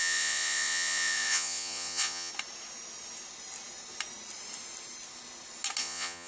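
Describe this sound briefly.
3Doodler 3D pen's extruder motor whining steadily as it feeds plastic filament.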